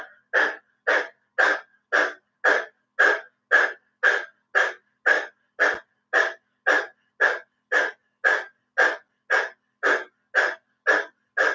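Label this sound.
panting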